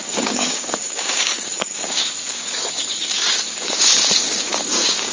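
Footsteps on dry leaf litter and brushing through undergrowth, irregular soft crunches and rustles, over a steady high-pitched drone of insects.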